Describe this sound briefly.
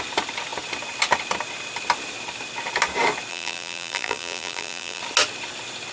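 Irregular small clicks and ticks of a hand screwdriver turning small screws into a plastic model floor panel.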